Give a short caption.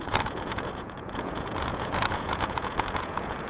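Riding noise picked up by a bicycle-mounted camera: a steady rush of wind and tyres on asphalt, with irregular clicks and knocks as the bike and mount rattle over the road surface.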